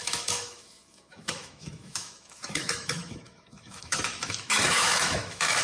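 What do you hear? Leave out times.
Aluminium drink cans clicking and knocking against each other as they are pushed into tight rows on a tray.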